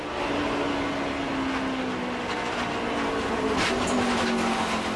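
In-car sound of a Dodge NASCAR stock car's V8 engine, its note sinking steadily as the car slides out of control. About three and a half seconds in comes a loud crash as the car hits the outside wall, followed by a few shorter hits and scrapes.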